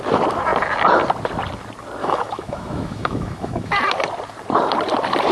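A large carp thrashing in a landing net in shallow water, in irregular bursts of splashing.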